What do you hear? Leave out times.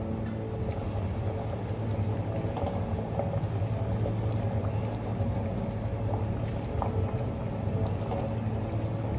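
Thin fish curry broth boiling hard in an aluminium karai as fried rohu pieces are added, a steady bubbling over a low hum.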